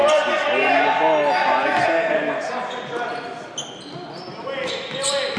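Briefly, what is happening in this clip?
Basketball game in a gym: a ball bouncing on the hardwood court among indistinct shouts and calls from players and spectators, echoing in the hall.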